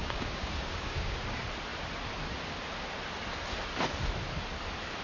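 Steady rushing of a monsoon waterfall, with low buffeting on the microphone and one sharp click about four seconds in.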